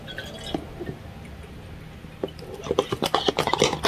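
A thin disposable plastic water bottle held upside down and emptied into a sports bottle: quiet at first, then from about three seconds in a quick run of crackles and clicks as the plastic crinkles while the water glugs out.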